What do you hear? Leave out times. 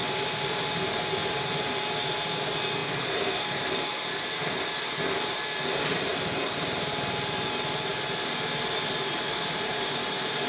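Electric hand mixer beating egg whites to a froth in a glass bowl, its motor running steadily.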